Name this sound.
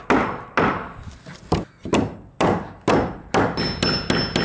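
hammer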